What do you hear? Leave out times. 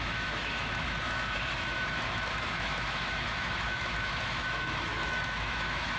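Model railroad coal train running along the layout track: a steady low rolling rumble of wheels and motors with a constant thin high whine.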